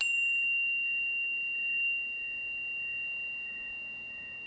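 A tuning fork is struck about a third of half a second in, giving a short metallic strike. It then rings a single clear high tone that fades slowly.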